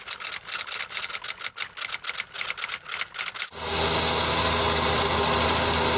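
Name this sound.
typewriter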